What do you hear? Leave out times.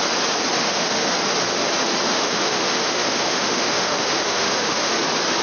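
A steady, even rushing noise like running water, unchanging throughout with no distinct events.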